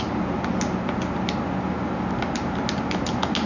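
Keys being pressed: about a dozen light, irregularly spaced clicks, as when a sum is being keyed in. A faint steady hum runs underneath.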